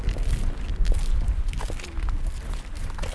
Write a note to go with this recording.
Recorded with a Zoom H4N Pro, pointed at the ground while walking together with 17 other people, A sonic walk and deep listening to Kalamaja - organised by Kai Center & Photomonth, Tallinn on the 3rd of November 2019. Elin Már Øyen Vister in collaboration with guests Ene Lukka, Evelin Reimand and Kadi Uibo. How can we know who we are if we don't know who we were?... History is not the story of strangers, aliens from another realm; it is the story of us had we been born a little earlier." - Stephen Fry